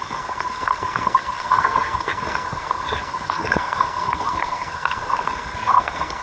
HYdrophone recording in river Sventoji.
Utenos apskritis, Lietuva, 17 July 2022